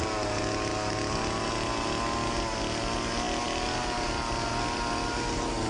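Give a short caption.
A small vehicle's motor running steadily, its whine wavering slightly in pitch over a low hum.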